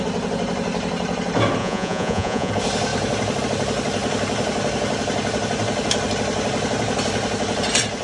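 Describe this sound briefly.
Stainless-steel ribbon blender running: its electric motor and turning ribbon agitator give a steady hum.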